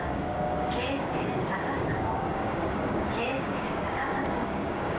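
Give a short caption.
Inside a Keisei 3700-series commuter train car: the traction motors' whine, in several tones, rises slowly in pitch as the train accelerates, over steady running rumble and the clack of wheels over rail joints.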